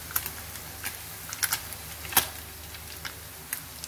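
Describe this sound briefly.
Battered grass carp pieces deep-frying in hot oil: a steady sizzle dotted with many sharp crackles and clicks as chopsticks turn the pieces.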